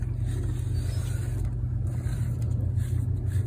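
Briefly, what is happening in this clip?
Rubber grooming brush stroking through a cat's fur: a soft rasping rub, stroke after stroke, over a steady low rumble.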